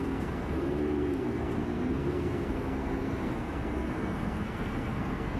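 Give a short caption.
Emergency vehicle sirens over steady street traffic.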